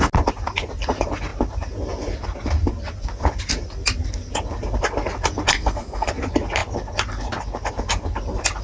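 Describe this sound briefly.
A person eating rice and curry by hand: a run of small wet mouth clicks and smacks from chewing and mixing.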